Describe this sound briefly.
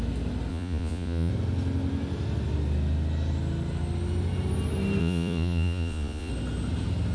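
Single-deck bus heard from inside the cabin: the diesel engine idles.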